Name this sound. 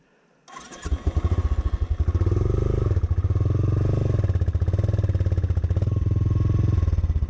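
motorcycle engine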